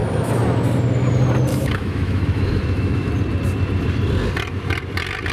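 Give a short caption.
Tatra trial truck's diesel engine revving hard and labouring under load as it crawls over dirt mounds, its pitch rising and falling with the throttle.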